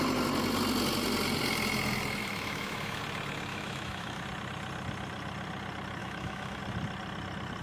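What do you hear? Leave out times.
Caterpillar 424B backhoe loader's diesel engine running steadily while the front loader bucket pushes and levels dirt.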